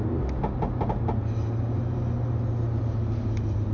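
Alfa Romeo Giulietta Veloce S's 1750 TBi turbocharged inline four-cylinder engine running at a steady drone under way, heard from inside the cabin over tyre and road noise.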